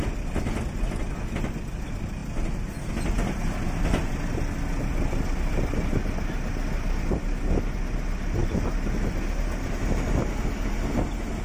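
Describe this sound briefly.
Steady low rumble of a moving bus on the road, with frequent short rattles and knocks.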